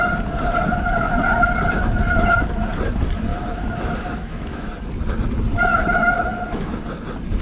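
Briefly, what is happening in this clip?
Mountain bike running down a trail: a steady rumble of tyres and wind on the camera mic.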